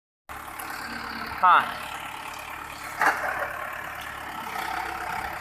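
Mahindra Arjun Ultra-1 555 DI tractor's diesel engine idling steadily, with a short spoken "haan" about one and a half seconds in.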